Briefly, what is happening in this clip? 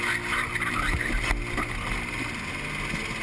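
Go-kart engine running steadily at racing speed, heard from on board.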